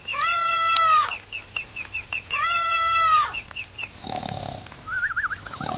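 Two long, wavering cries from a baby monkey, each about a second, with ducklings peeping in quick short pips around and between them. A warbling trill and a couple of rough low sounds follow near the end.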